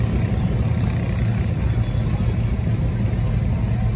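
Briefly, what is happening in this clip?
Large engine of a mud-bogging truck or swamp buggy running steadily with a loud, low rumble.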